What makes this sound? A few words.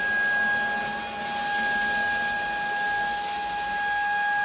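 vacuum cleaner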